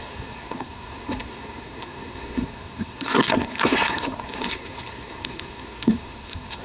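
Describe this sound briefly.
Chef's knife dicing a white onion on a wooden cutting board.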